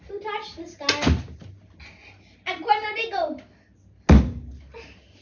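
Children's voices, then one sharp, loud thud about four seconds in, followed by a short echo.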